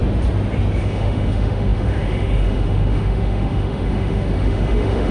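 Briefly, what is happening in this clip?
The electric motor of a key-cutting bench machine runs with a steady whir over a low hum.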